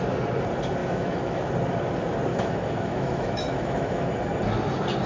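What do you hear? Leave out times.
Gear hobbing machine running steadily, its rotating hob cutting teeth into a helical gear blank, with a few faint clicks.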